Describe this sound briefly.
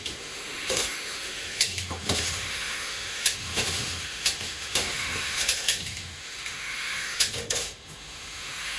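Die-cast toy police cars rolling down a plastic rain gutter: a steady rolling hiss with frequent clicks and clatters as the cars knock against the plastic.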